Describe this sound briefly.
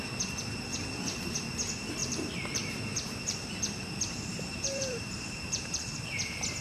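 Outdoor ambience.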